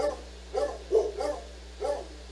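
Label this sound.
dog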